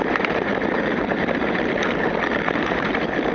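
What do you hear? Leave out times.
Steady rushing wind noise on the camera microphone, mixed with the rumble and rattle of mountain-bike tyres rolling fast down a dirt singletrack. There is no engine note.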